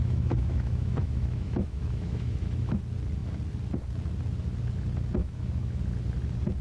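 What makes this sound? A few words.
knocks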